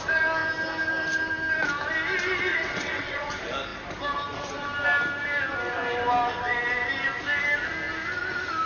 Binyamin mi-Tudela St, Acre, Israel - Market in the morning, Acre
Alley, Market, Muazin, Good-morning, Arabic, Hebrew
May 2018